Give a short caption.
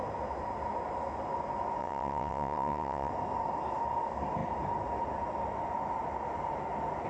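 Kawasaki C151 MRT train running between stations: steady rumble of wheels on track under a continuous traction-motor whine.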